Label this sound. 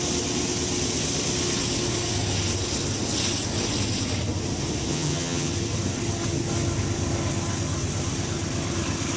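freight train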